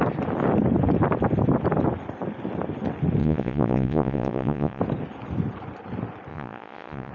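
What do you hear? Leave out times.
Wind buffeting the microphone while a mountain bike is ridden over cracked pavement, with tyre rumble underneath.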